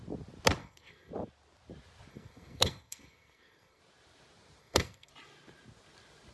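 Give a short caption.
Axe chopping into an old weathered timber beam.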